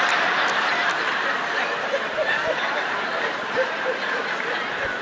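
Congregation laughing, loudest at the start and slowly dying away.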